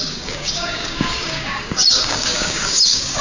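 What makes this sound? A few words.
rooster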